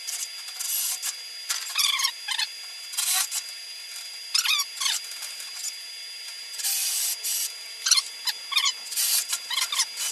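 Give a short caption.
Young chicks peeping: a steady run of short, high chirps. A few brief scraping bursts stand out among them.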